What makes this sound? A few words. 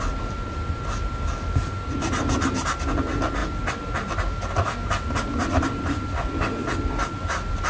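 marker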